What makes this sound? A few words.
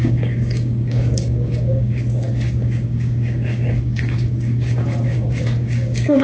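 handling noise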